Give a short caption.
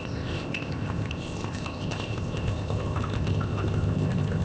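Warm bottled apricot soda water being poured from a bottle into glasses: a steady hissing pour.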